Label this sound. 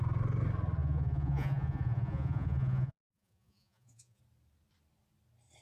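motorcycle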